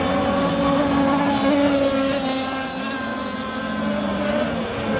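Several 26–35cc two-stroke petrol engines of radio-controlled racing boats running together, a buzzing drone of overlapping pitches that drift slightly up and down as the boats race round the course.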